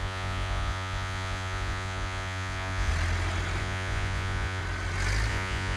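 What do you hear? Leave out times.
Ford farm tractor engine running steadily under load while pulling a reversible plough through soil.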